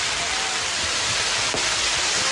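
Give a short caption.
Daytime fireworks going off: a dense crackling hiss from many crackle effects bursting at once.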